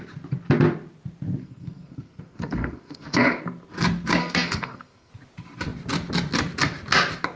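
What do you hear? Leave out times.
Kitchen knife cutting raw pumpkin and knocking against a wooden cutting board as the rind is pared off.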